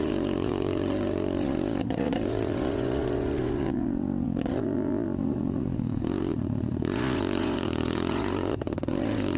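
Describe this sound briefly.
Motocross dirt bike engine revving up and dropping back over and over as the rider works the throttle around the track, with a few brief throttle chops.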